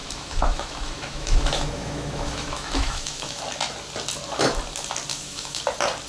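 Powder-coated dried shredded squid deep-frying in hot oil, sizzling steadily. Frequent sharp clicks and scrapes from metal tongs and a wire mesh strainer knocking against the pan.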